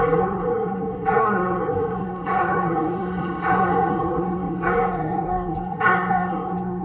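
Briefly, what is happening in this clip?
Church tower bell tolling.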